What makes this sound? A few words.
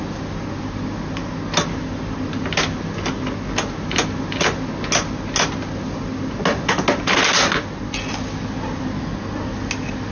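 combination lock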